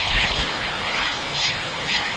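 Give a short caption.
Eurofighter Typhoon's twin jet engines running at taxi power as the fighter taxis.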